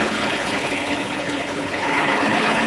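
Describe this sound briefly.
Air being driven into a coal forge fire by its hand-worked blower, a steady rushing whoosh with a low hum under it.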